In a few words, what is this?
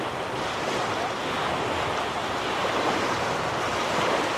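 ocean waves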